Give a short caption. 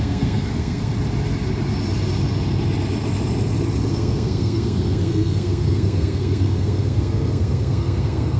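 Freight train rolling past close by: a steady rumble and clatter of the cars on the rails.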